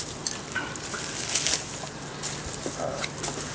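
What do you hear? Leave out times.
Scattered light clicks, taps and rustles as bow-drill kit is handled and set out on a wooden hearth board and dry leaf litter.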